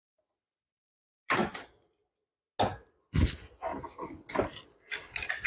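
After about a second and a half of silence, a run of sharp knocks, clicks and clatter from hand tools and parts being handled in a car's engine bay.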